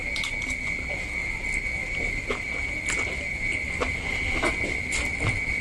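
Someone slurping and chewing glass noodles, with short, wet, irregular clicks and smacks. A steady high-pitched whine sounds in the background throughout.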